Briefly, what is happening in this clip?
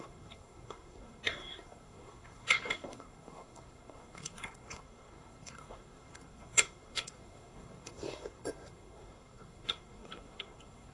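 Close-miked chewing and biting of food, with crunchy bites and scattered short clicks of a spoon and fork against a plate.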